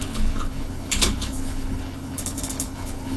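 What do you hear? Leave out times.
Computer keyboard typing: short runs of rapid keystrokes with brief pauses between them.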